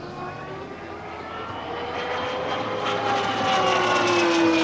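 RC scale model Embraer T-27 Tucano flying by, its engine and propeller whining. The sound grows steadily louder as the model approaches, and its pitch starts to drop near the end as it passes.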